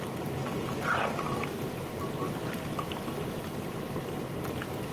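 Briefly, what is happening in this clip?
Small fish frying in hot oil in a metal kadai: a steady sizzling crackle.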